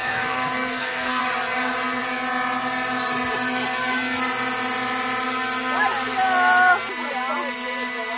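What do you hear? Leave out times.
Quadcopter drone's propellers spinning up for takeoff.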